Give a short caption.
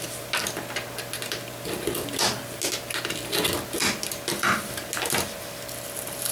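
Irregular small clicks, taps and cracks of a screwdriver and fingers prying a Nexus 4's battery up from its adhesive.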